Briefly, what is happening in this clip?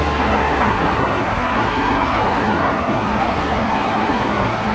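City street traffic.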